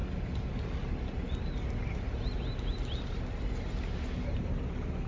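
Outdoor ambience: a steady low rumble with a few faint, short high chirps around the middle.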